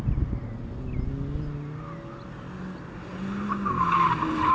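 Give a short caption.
Volkswagen Golf Mk4 engine revving up and down again and again as the car is driven hard through an autocross course, with tires squealing in the turns.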